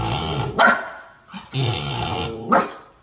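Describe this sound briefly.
Husky barking and growling in play.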